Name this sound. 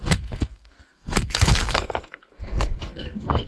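rock hammer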